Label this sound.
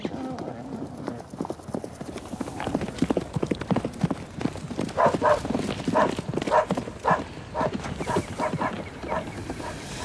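horse hooves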